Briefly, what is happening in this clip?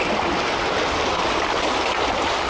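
Sea water washing steadily among concrete breakwater tetrapods, with a few faint ticks.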